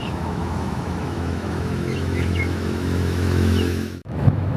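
Outdoor street sound: a motor vehicle's engine running steadily and growing louder, with a few bird chirps. About four seconds in it cuts off suddenly, and a quick run of sharp knocks and clatter follows.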